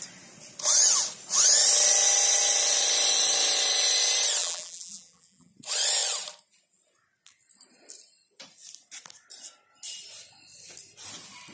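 Revo portable electric bag-closing sewing machine stitching shut a woven plastic sack. There is a brief burst, then a steady run of about three seconds that winds up at the start and down at the end, then another short burst. Faint clicks and handling noises follow once the stitching stops.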